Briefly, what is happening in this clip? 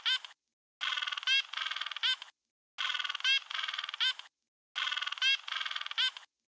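Penguin braying.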